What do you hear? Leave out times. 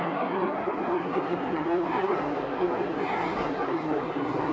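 Moscow Metro train running on the rails and slowing down.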